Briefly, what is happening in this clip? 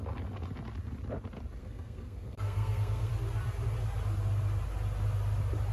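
Sportfishing boat's engines droning steadily as it runs at speed over open sea, with wind on the microphone and the wake rushing.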